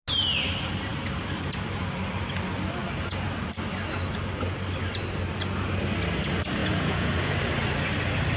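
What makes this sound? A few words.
monkey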